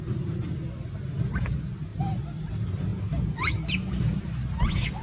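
Long-tailed macaques giving short, high-pitched squeals that rise sharply in pitch: a faint one about one and a half seconds in, two quick louder ones about three and a half seconds in, and another about a second later.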